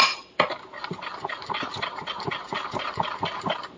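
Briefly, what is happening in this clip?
A metal spoon stirring chia seeds into pancake batter in a glass bowl: many quick, irregular clinks and scrapes of the spoon against the glass.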